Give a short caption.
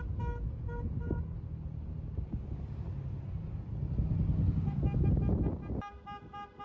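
Car horns beeping in a celebratory motorcade.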